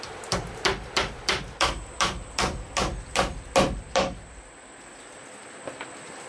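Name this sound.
hammer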